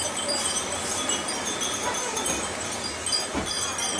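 Wind chimes tinkling: a scatter of short, high, ringing notes at several pitches.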